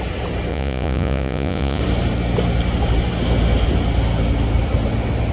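Wind buffeting the microphone: a low, steady rumble that grows slightly louder, with a faint hum under it.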